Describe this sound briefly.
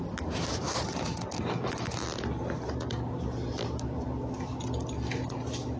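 A Hampton Bay Huntington III ceiling fan's motor hums steadily while it runs. Over the hum come scattered clicks and rustling rattles as the fan's switch housing and pull chain are handled close up.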